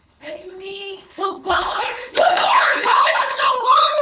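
Loud, drawn-out wordless vocal cries that waver in pitch and grow louder through the second half, with a quick burst of sharp hand slaps about two and a half seconds in.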